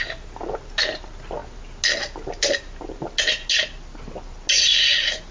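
A man drinking from a small glass: a series of short gulping and swallowing sounds, then a sharp breathy exhale lasting under a second near the end.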